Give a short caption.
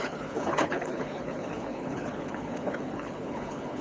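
JCB 3DX backhoe loader's diesel engine running steadily while the backhoe arm works.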